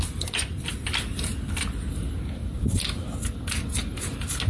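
Small toothbrush scrubbing a motorcycle's greasy front sprocket, making quick, irregular bristle scratches on the metal, with a dull thump near the end.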